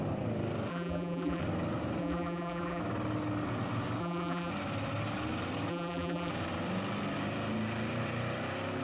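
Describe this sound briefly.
Engines of lifted mud-bogging trucks running hard at high revs as they drive through deep mud.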